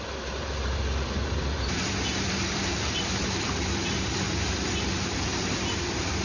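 Small rice combine harvester's engine running with a low rumble. About one and a half seconds in, this changes abruptly to a slightly louder, steady machine hum with a low drone.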